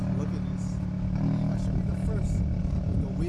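A car engine idling steadily with a low, constant hum, with faint voices over it.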